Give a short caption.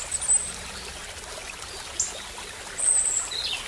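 A shallow stream rushing over rocks makes a steady water sound.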